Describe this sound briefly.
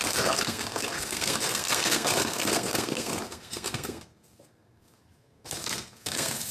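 Takeaway paper bag crinkling and rustling as fried chicken pieces are shaken out of it onto a plate.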